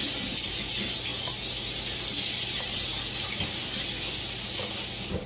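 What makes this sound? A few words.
water tap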